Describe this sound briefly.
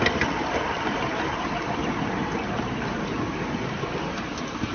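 Ride-on 3.5-inch gauge garden railway train running along newly laid, not yet fixed track: a steady noise of wheels rolling on the rails.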